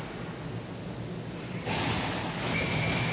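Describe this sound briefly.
Ice hockey rink ambience.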